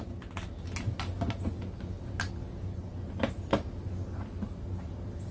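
Hard plastic clicking and tapping as the snap-lock lid of a plastic food storage container is handled and pressed to lock down: scattered sharp clicks over a steady low hum.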